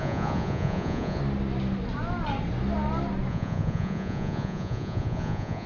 臨沂街, Taipei City - Traditional markets
Zhongzheng District, Taipei City, Taiwan, 3 November 2012, ~08:00